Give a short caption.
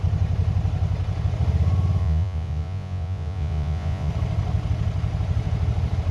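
Can-Am three-wheeled motorcycle engine running steadily with a deep low rumble.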